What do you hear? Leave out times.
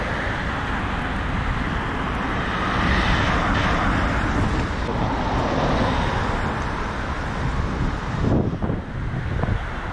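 Road traffic.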